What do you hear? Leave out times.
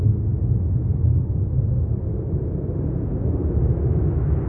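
Steady rumbling roar of two twin-engine jet airliners landing on parallel runways and rolling out, mixed with wind buffeting the microphone.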